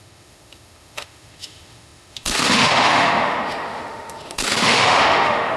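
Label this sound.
shotgun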